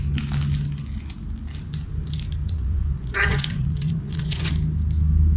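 Plastic biscuit wrapper crinkling and crackling in short irregular bursts as an Alexandrine parakeet takes hold of it in its beak. One brief parakeet call about halfway through.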